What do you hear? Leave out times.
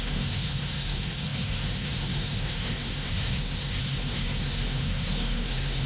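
CNC milling machine spindle running at 8000 rpm, a steady hum, under a loud steady hiss of coolant spray from the nozzle, while a ball endmill finishes 316 stainless steel.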